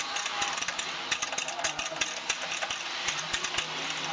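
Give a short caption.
Ratcheting wrench clicking rapidly as it tightens the nut on a new sway bar link.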